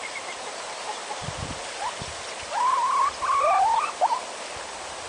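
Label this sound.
chicken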